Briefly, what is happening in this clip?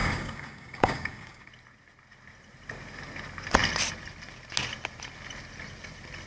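Landini Ghibli 95 tractor working a Kuhn rotary rake, heard faintly from a distance under crackling noise, with a few sharp clicks.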